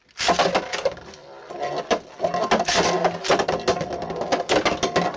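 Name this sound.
spinning tops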